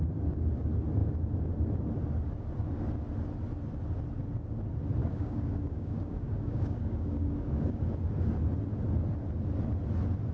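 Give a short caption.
Mersey ferry's diesel engines running steadily with a deep hum, heard from the open deck, with wind buffeting the microphone.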